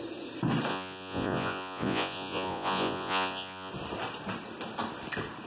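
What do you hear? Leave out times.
Footsteps and phone handling noise in a small room: scattered light knocks and clicks.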